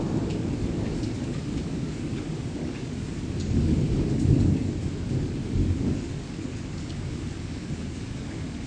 Soundscapes > Nature
STORM-Samsung Galaxy Smartphone, CU Thunder Rumbles, Crashes, Rain Nicholas Judy TDC
Thunder rumbles and crashes with rain.